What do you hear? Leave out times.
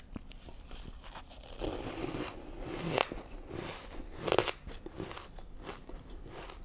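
Powdery ice dusted with matcha powder being crunched and chewed in the mouth, a dense run of crisp crackling crunches. A gloved hand digs into the ice in the bowl.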